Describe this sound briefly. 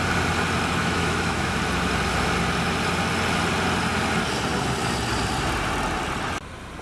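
Heavy diesel road-paving machinery running steadily with a deep engine hum.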